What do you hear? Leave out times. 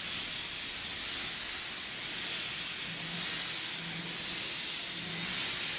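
Steam hiss and running noise as the carriages of a departing train hauled by the NSW C38-class Pacific steam locomotive 3801 roll past.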